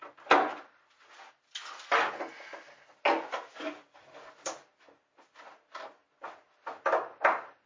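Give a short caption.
Irregular clicks, knocks and short scrapes of hands and a tool working a brass valve and hose fittings in a plywood tank locker.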